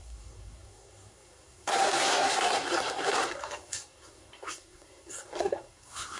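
A bite into a macaron's crisp shell: a sudden crunch about two seconds in that lasts about a second and a half, followed by scattered soft chewing clicks.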